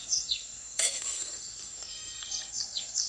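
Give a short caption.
Birds singing.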